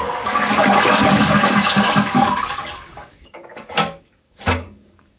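Toilet flushing, set off by the push-button on top of the tank: a rush of water that dies away about two and a half seconds in, followed by two short sounds.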